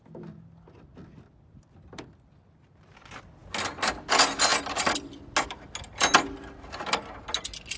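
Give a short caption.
Scattered metal clicks, clanks and rattles from hand work on a trailer-mounted sawmill and its hitch, including safety chains being handled.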